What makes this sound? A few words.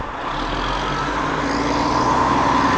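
fire engine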